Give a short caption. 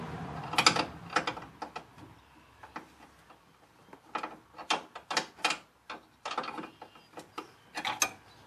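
Irregular metallic clicks and clanks of hand tools being worked on a lawn tractor during a drive-belt repair, with two spells of softer shuffling in between.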